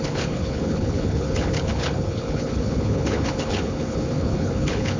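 SMT pick-and-place machine running: a steady hum with a constant whine, and four clusters of quick clicks, about one every one and a half to two seconds, as the multi-nozzle placement head picks and places components.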